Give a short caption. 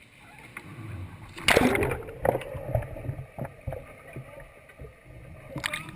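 Water sloshing and gurgling around a capsized sea kayak as the paddler works the paddle to roll, heard through the bow camera while it is underwater, with a handful of sudden loud splashes.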